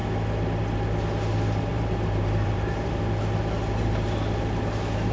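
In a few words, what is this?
boat engine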